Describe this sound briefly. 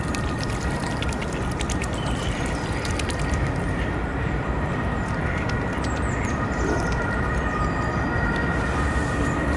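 Mallard ducks quacking.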